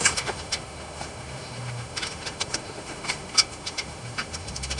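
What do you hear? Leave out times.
Small metal clicks and clinks as a carburetor and its mounting bolt are handled and fitted to the intake elbow of a Tecumseh small engine. The clicks come at irregular moments.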